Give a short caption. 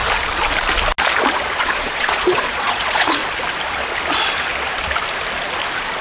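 Shallow rocky stream trickling.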